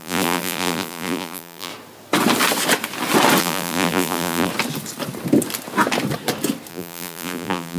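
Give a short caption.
A cat pouncing into and wrestling with a gift bag.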